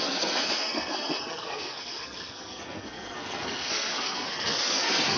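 Thick silty slurry pouring from a tin into a sample bottle: a steady wet rushing and splashing noise that eases about two seconds in and swells again near the end.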